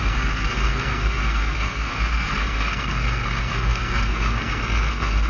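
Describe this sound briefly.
Car driving at a steady cruising speed, heard from a camera on the outside of the car: a heavy wind rumble on the microphone and road noise.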